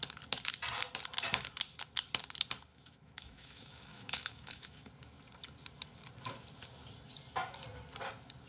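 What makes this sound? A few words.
packaging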